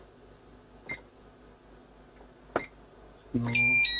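Pyronix Enforcer alarm keypad beeping as its keys are pressed: three short high beeps spaced about a second or more apart, then a louder, longer beep near the end.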